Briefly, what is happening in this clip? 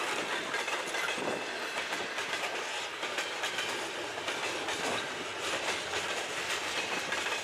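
Double-stack intermodal freight train's container well cars rolling past at speed: a steady rumble with rapid clicking and clatter of the wheels over the rail joints.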